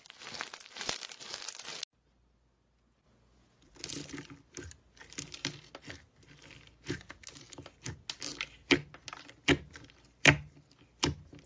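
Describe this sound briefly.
Slime packed with small beads being squeezed and stretched by hand, a dense run of crackling and crunching.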